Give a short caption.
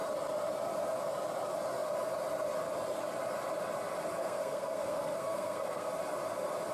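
Bernzomatic TS8000 hand torch on a yellow MAP-Pro cylinder, heating a steel frame rail.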